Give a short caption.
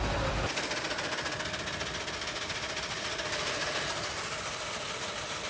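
Truck engine idling with a fast, even rattle.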